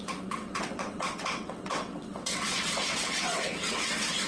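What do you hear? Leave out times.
A spoon mashing and stirring a softened cream cheese mixture in a large mixing bowl.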